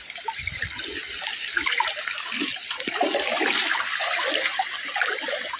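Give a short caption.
Shallow river water sloshing and trickling around a wader's hands and legs as he gathers in a cast net, with small irregular splashes.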